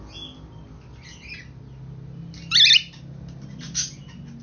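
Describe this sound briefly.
Cockatiel chirping and calling in short, sharp high notes, spaced irregularly, with a few louder calls among softer ones.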